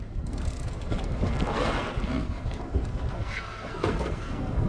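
Wind buffeting the microphone over the general noise of a fishing boat at sea, with a gust swelling about one and a half to two and a half seconds in.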